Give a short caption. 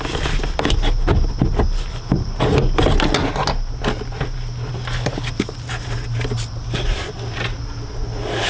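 Plastic airbox on a BMW E46 being unclipped and lifted out by hand: irregular clicks, knocks and scrapes of hard plastic as the mass airflow sensor plug and the airbox lid and housing come free.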